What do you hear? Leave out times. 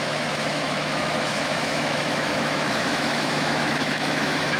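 TYM T474 tractor's diesel engine running steadily under load, with the Hardee Brush Tiger's hydraulic rotary cutter head spinning and chopping through grass and brush. The engine drone shifts abruptly in pitch several times.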